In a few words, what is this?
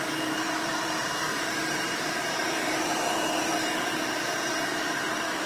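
vacuum cleaner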